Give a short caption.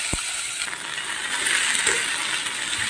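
Shredded banana flower with chickpeas dropped into hot oil in a kadai.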